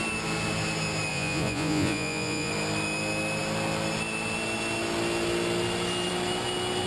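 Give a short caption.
Porsche 997 GT3 Cup's naturally aspirated flat-six at high revs, heard from inside the stripped cockpit, pulling hard under full throttle with a high whine above the engine note.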